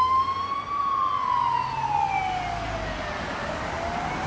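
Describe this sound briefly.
Emergency vehicle sirens in traffic, in several cuts. First a steady-pitched siren.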